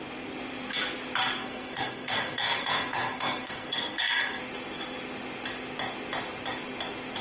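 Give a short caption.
Blacksmith's hand hammer striking a hot steel bar on the anvil horn to curl a scroll, with metallic blows on the steel.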